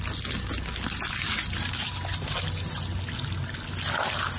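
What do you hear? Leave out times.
Water running in a steady trickle with light splashing.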